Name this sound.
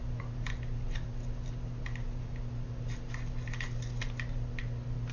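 fishing reel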